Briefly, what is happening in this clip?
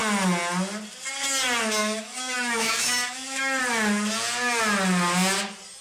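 Fein MultiMaster oscillating multi-tool plunge-cutting through a wooden door jamb with a very dull blade: a loud buzzing drone whose pitch wavers and dips repeatedly under load.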